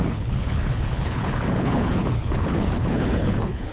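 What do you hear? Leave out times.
Wind rushing over the microphone of a camera worn by a skier moving fast downhill, mixed with skis scraping across packed snow.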